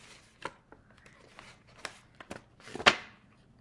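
A kraft paper string-and-button envelope being unwound and opened by hand: faint paper rustling with a few sharp clicks, the loudest about three seconds in.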